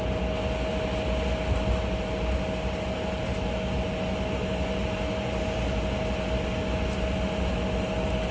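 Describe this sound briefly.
Airliner cabin noise while taxiing after landing: the jet engines at idle and the cabin ventilation make a steady hum with two steady whining tones over a low rumble.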